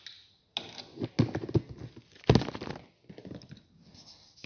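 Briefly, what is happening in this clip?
Irregular rustling, crinkling and knocking of objects being handled close to the microphone.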